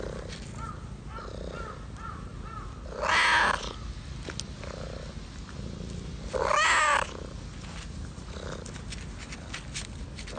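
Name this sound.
cat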